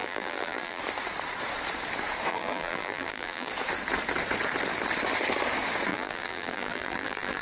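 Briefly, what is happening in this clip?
Mountain bike tyres rolling fast over a leaf-covered forest trail.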